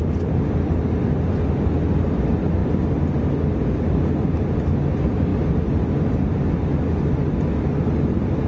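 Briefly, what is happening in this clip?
Airbus A319 jet cabin noise in flight, heard from a window seat over the wing: a steady low rush of engine noise and airflow.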